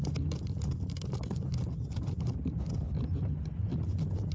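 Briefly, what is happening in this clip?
Bicycle rolling over a bumpy, rutted dirt track: a steady low rumble with many small, irregular knocks and rattles from the bike and its handlebar-mounted camera.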